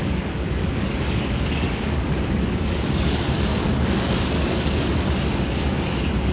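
Steady wind rushing over the microphone with a low rumble, the hiss swelling for a couple of seconds near the middle.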